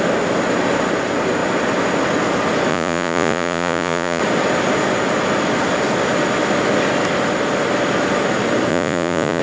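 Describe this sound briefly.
Peterbilt semi truck's diesel engine idling steadily, heard up close: a loud, unchanging drone with a thin high whine over it.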